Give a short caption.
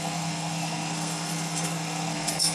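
Soap plodder running steadily, its electric motor driving the screw that pushes soap chips through a perforated plate to knead them into an even paste: a continuous machine hum with a low tone.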